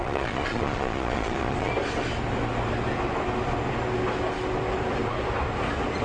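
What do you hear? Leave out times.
Inside a moving Nagoya Railway electric commuter train.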